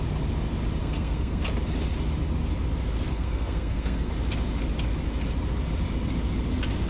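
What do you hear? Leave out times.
Hitachi-built diesel locomotive under way, heard from the cab: a steady low engine drone with the rattle of the running train.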